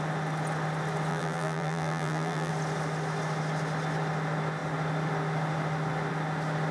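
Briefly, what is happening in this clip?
Metal lathe running under a light cut.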